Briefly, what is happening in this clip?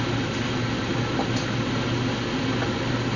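Steady low hum and hiss of a portable butane gas stove burner heating a pan of simmering water, with a few light clicks and pops here and there.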